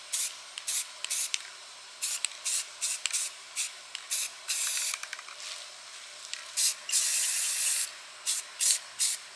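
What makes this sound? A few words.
spray paint can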